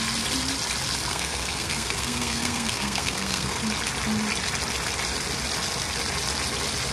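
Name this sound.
frying fish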